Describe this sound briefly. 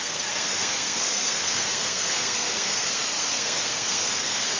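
High Force waterfall on the River Tees in full spate, its heavy brown water making a loud, steady rush as it plunges into the gorge.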